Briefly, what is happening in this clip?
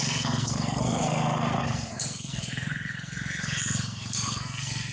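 Outdoor ambience.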